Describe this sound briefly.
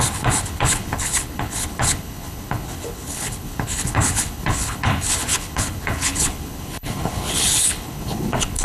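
Chalk writing on a chalkboard: a faint, irregular run of short taps and scratching strokes as the words are written out.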